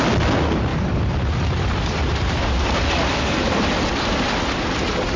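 Special-effects house explosion: a burst near the start, then a loud, sustained rumble from the fireball as debris showers down.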